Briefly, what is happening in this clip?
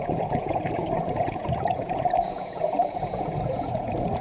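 Scuba diver breathing through a regulator underwater: a short hiss on each inhale.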